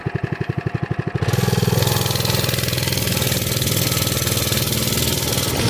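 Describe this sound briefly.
Mini bike's small engine idling with a rapid putter.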